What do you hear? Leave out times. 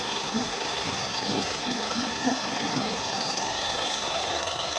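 Puffed-rice (muri) roasting machine running steadily: electric motors turning stirring rods in the roasting pots, with a large rotating drum, making a constant mechanical running noise.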